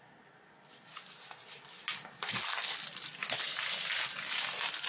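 Clear plastic packaging of diamond painting kits crinkling and rustling as it is handled, faint at first, then dense and steady from about two and a half seconds in.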